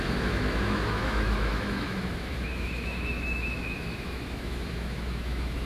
Unknown birdsong, Binaural recordings, Sony PCM D50 + Soundman OKM II
Beitou District, Taipei City, Taiwan